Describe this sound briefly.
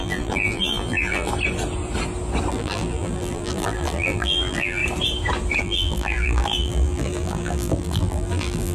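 A chocolate Labrador retriever eating a raw meat meal, chewing with a steady stream of sharp clicks and crunches.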